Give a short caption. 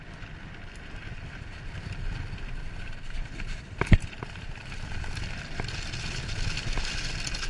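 Mountain bike rolling fast downhill on a gravel forest track: tyre noise over the loose surface and wind on the camera microphone, with the bike rattling.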